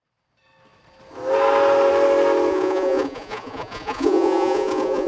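Steam locomotive's chime whistle blowing two long blasts, several tones sounding together. The first blast fades in from silence, and the second runs on past the end.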